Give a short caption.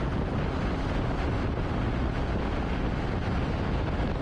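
Strong wind buffeting the camera microphone on a moving motorcycle: a steady rush over the engine and road noise of a 2017 Triumph Tiger 800 XCA, whose three-cylinder engine is running at highway speed.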